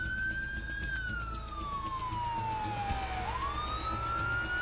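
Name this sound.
siren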